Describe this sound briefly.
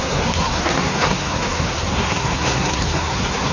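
A small water pump running with a steady low hum, water pouring and trickling through the prospecting equipment.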